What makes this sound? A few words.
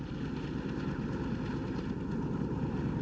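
train horn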